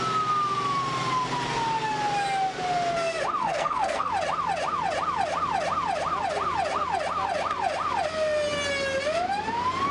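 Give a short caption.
Fire engine siren heard from inside the cab, alternating a slow wail (a quick rise.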